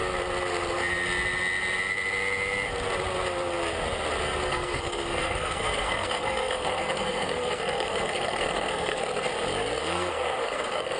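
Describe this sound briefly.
Small motorbike engine running under way.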